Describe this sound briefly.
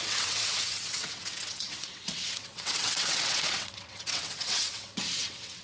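A plastic courier mailer bag and bubble wrap being handled, rustling and crinkling in irregular bursts, with a few sharper crackles.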